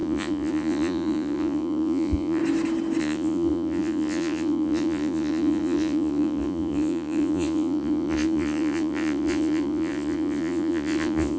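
Pen writing on paper on a clipboard: short scratching strokes as words are written out, over a steady low hum.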